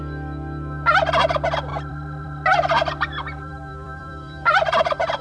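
Turkey gobbling three times, each gobble a rapid warbling rattle a little under a second long, spaced roughly every two seconds.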